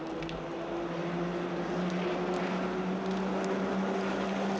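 A steady engine drone that grows gradually louder, its pitch rising a little about a second in.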